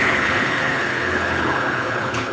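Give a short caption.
Table saw starting up and running steadily, cutting a test piece of scrap wood held in a crosscut sled.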